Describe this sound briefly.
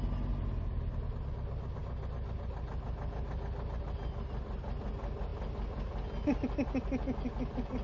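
Chevrolet S10's 2.5-litre four-cylinder engine running with a knock that the owner takes for rod knock.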